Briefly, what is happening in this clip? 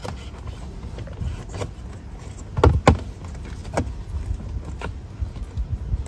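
Plastic cabin air filter cover on a 2015 Ford F-150's filter housing being fitted by hand: scattered light plastic clicks and taps.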